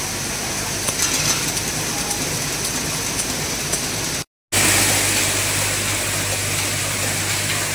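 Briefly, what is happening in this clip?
Vibratory bowl feeders running.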